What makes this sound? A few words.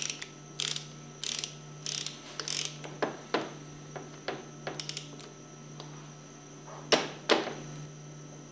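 ratchet wrench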